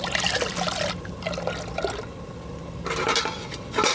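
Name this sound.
liquid splashing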